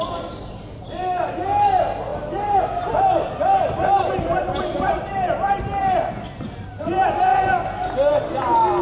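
Basketball sneakers squeaking on a hardwood gym floor: many short squeaks in quick succession, with a lull about six and a half seconds in, and a ball bouncing on the floor.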